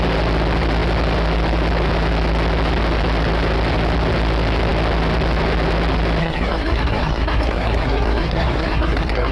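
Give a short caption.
Cessna 172's piston engine and propeller running steadily, heard inside the cabin as a loud, even drone with a heavy low rumble and airflow hiss, on final approach.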